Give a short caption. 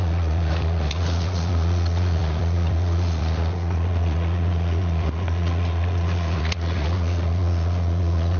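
Tohatsu 20 hp outboard motor running steadily at cruising speed, driving an inflatable boat through choppy water.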